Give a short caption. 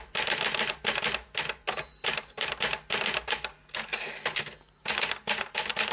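Typewriter keys striking in quick runs of strokes, with short pauses between the runs.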